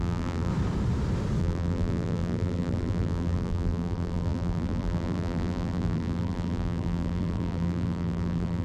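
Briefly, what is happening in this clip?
Wind rushing over the microphone of a camera riding along on a bicycle.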